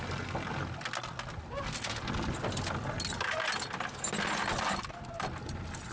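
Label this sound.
chain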